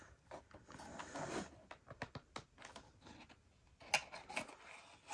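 Cardboard model box being opened by hand: faint scraping and rustling of card as the end flap is worked loose, with a few small clicks and one sharp snap near the end.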